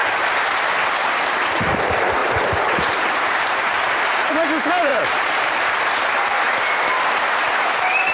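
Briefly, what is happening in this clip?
Studio audience applauding: dense, even clapping that starts suddenly and stays steady, with a few voices calling out over it.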